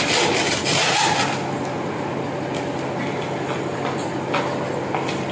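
A few brief knocks and rustles in the first second and a half, then a hushed room: faint steady room noise with a few soft clicks.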